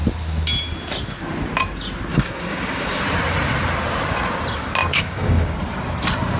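Metal scooter transmission parts clinking and knocking as a CVT variator is taken apart by hand: scattered sharp clinks, one ringing briefly about half a second in and two loud ones about five seconds in.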